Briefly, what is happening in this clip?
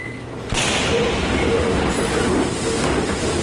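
Subway train running past on the tracks in a tunnel.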